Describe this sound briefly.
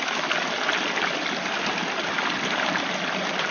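Small mountain creek running steadily over rocks and spilling into a pool.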